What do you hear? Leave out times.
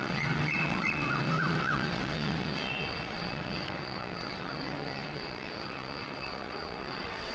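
Outdoor morning bird chorus.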